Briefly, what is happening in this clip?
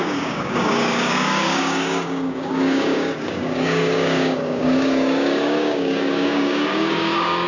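Engines of dirt-track stock race trucks running as the pack circles the track, the pitch rising and falling as they rev.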